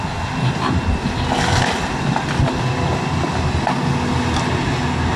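Hydraulic excavator running steadily while its toothed bucket tears at a brick building's roof edge, with scattered knocks of breaking material and one sharp knock about three and a half seconds in.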